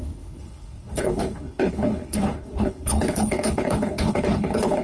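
Brass nut being screwed down by hand onto the standpipe fitting of a plastic diesel heater fuel tank: a run of light clicks and scrapes from the metal threads and fittings, coming thicker about two and a half seconds in.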